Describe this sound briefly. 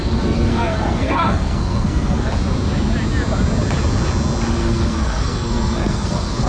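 Softball field ambience: faint scattered calls of players across the field over a steady low rumble.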